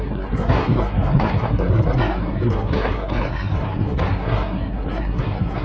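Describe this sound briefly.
Sustained gunfire: many shots overlapping without pause, over a steady low hum.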